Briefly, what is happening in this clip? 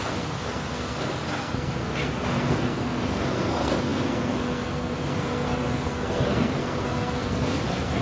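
Hitachi Zaxis 350 high-reach demolition excavator running steadily under load, its diesel engine and hydraulics making a continuous hum. Scattered knocks and cracks come as the Trevibenne crusher jaws break concrete.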